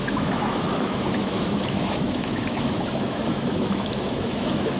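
Steady wash of sea water and wind noise, with a few faint clicks.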